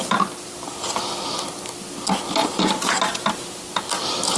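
A few light plastic clicks and knocks, spread irregularly, from the dirty-water tank and pre-motor filter of a Eureka FC8 wet-dry floor washer being handled and examined.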